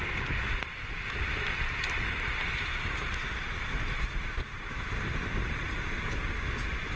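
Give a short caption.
Tornado winds roaring against a vehicle and buffeting the microphone: a loud, steady rumble with a hiss over it.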